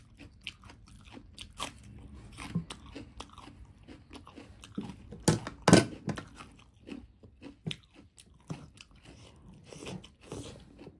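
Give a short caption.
Close-up mouth sounds of eating spicy noodles: wet chewing and smacking with many small clicks, and a few louder slurps as strands of noodle are drawn into the mouth.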